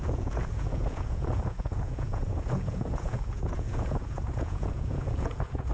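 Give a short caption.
Strong wind buffeting the microphone as a slalom windsurf board planes fast, with rushing water and a constant patter of short splashes from spray and chop hitting the board and rig.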